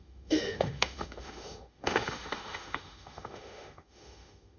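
Paper rustling and crinkling as a sheet of paper is handled, in irregular bursts with a few sharp clicks, strongest about two seconds in.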